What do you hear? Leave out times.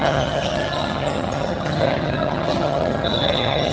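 Basketball bouncing on a hardwood gym floor during live play, with players' and spectators' voices echoing in the large hall.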